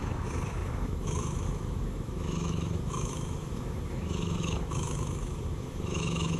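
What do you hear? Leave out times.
Siamese cat purring steadily and close up.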